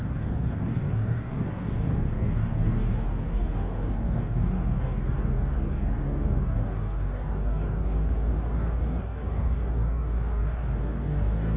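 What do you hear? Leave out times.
A car driving in slow town traffic.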